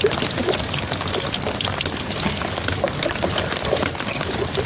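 Belyashi, meat-filled dough pies, frying in hot oil in a pan: a steady sizzle with many small, sharp crackling pops.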